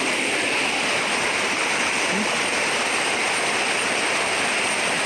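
Small rocky woodland stream running over little cascades: a steady rush of flowing water.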